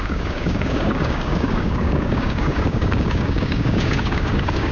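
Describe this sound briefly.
Mountain bike descending a rocky, leaf-covered trail at speed, with wind rushing over the camera microphone. The tyres rumble over the ground, and the 2023 Specialized Epic Evo's frame and suspension rattle with a constant stream of clicks and knocks from rocks and roots.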